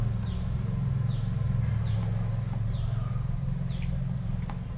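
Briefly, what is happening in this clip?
Newborn puppies suckling at their mother's teats.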